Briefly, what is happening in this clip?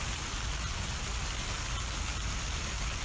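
Steady rain falling: an even hiss dotted with faint ticks of single drops, over a low rumble.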